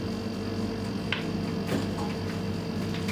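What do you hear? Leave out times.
Siemens front-loading washing machine running, its drum turning the laundry: a steady motor hum with scattered light clicks and knocks as the tumbling wash hits the drum.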